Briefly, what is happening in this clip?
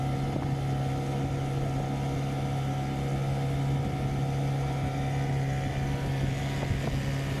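Motorboat engine running steadily under way.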